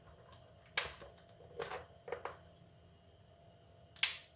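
Plastic clicks and knocks of a Black+Decker sandwich maker's lid being pressed shut and latched: a sharp click about a second in, a few softer knocks, then a louder, brief clatter near the end.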